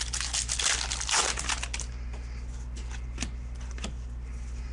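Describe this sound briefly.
Foil trading-card pack wrappers being torn open and crinkled, in three bursts of crackling, with a few single light clicks between.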